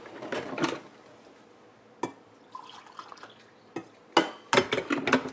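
Kitchen crockery sounds: a ceramic mug and dishes clinking on the counter, with coffee poured from a glass carafe into the mug. A cluster of sharp clinks and knocks about four seconds in is the loudest part.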